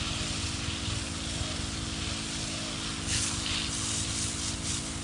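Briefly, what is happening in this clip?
Water spraying from a garden hose onto a vegetable bed, a hiss that swells and fades as the spray is moved.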